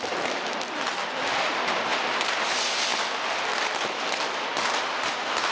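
Firecrackers and fireworks going off in quick, irregular succession: a steady crackle of sharp bangs, with a brief hissing burst about two and a half seconds in.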